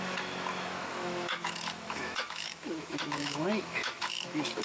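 Hand ratchet with a 13 mm socket clicking in short, uneven strokes as a new sump plug is run into the oil pan.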